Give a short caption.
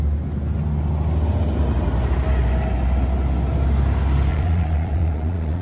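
Eurobahn Bombardier Talent (class 643) diesel multiple unit passing close by: its diesel engines run with a steady low drone over the rumble of wheels on the track.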